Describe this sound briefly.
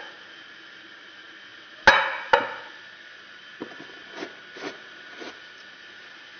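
Glass baking dish handled on a granite countertop.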